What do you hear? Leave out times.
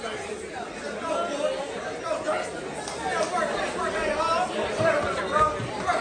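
Indistinct talking and chatter of several people in a large, echoing room, with no words made out.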